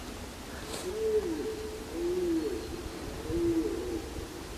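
A bird giving several low hooting or cooing notes, some gliding up or down, between about one and four seconds in. Steady wind noise on the microphone runs underneath.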